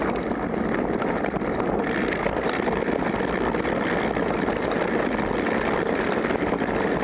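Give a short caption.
Steady rushing noise of a mountain bike descending a dirt singletrack, heard from a camera mounted on the bike: wind on the microphone mixed with tyre and frame rattle.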